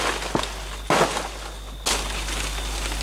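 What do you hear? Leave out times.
Palm fronds being cut and pulled by hand.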